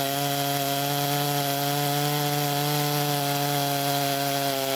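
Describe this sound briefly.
Clone two-stroke chainsaw with a 36-inch bar idling.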